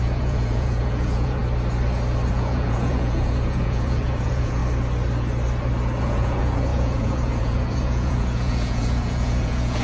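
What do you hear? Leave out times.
Steady low rumble with a hum: background room noise.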